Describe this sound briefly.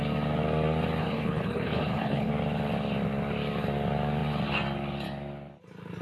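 Two-stroke backpack brush cutter engine running steadily at cutting speed while its blade sweeps through grass.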